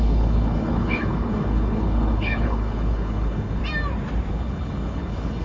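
A cat meowing, four short meows about every second and a half, over a steady low rumble. The cat is trapped in the underside of a parked pickup truck and crying.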